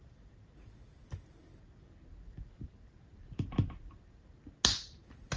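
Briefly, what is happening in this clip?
A few scattered sharp clicks and taps from a screwdriver prying at the plastic tabs of an old Bachmann F7 HO-scale locomotive's gearbox.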